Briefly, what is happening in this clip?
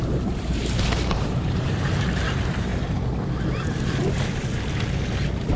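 Sportfishing boat's engine running with a steady low drone, with wind on the microphone and sea water washing around the hull.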